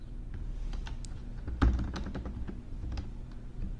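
Typing on a computer keyboard: an irregular run of light key clicks as a line of code is typed.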